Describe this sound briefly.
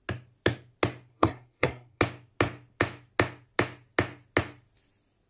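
Steel chipping hammer striking a nail in a wooden block.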